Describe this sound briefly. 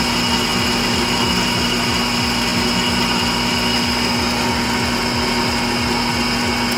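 Emco Maximat V10 metal lathe running at 315 RPM while turning a 2-inch bar at a 15-thousandths depth of cut beside a follow rest: a steady motor and gear hum with the cutting noise under it, at an even level throughout. The cut goes smoothly ("cuts like butter").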